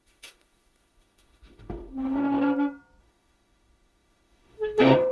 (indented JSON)
{
  "title": "Sasino, summerhouse at Malinowa Road, backyard - foot and cast-iron lid",
  "date": "2013-08-24 08:30:00",
  "description": "a short composition for a foot scraping concrete dust and a cast-iron lid of a water well.",
  "latitude": "54.76",
  "longitude": "17.74",
  "altitude": "23",
  "timezone": "Europe/Warsaw"
}